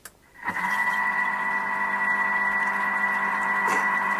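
Thermomix TM5 kitchen machine motor running steadily at speed 3, stirring melted white chocolate with evaporated milk. It starts about half a second in as a steady, even whine.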